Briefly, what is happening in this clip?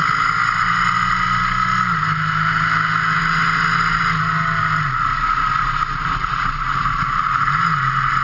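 Motorcycle engine running at road speed, recorded from a camera mounted on the bike, with a steady rush of wind noise over it. The engine note holds steady.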